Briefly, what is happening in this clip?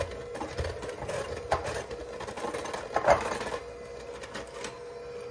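Electric mixer running steadily with a constant motor whine, creaming softened butter and powdered sugar, with scattered clacks and knocks from the bowl.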